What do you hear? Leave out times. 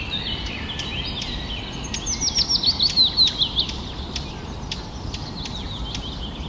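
Birds chirping and calling throughout.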